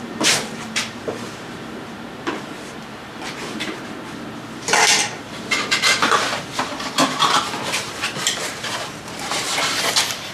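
Cardboard boxes and packed parts being handled: a few scattered knocks, then a loud cardboard scrape about halfway through, followed by a busy run of clicks and rustles as a small cardboard box is lifted out and opened.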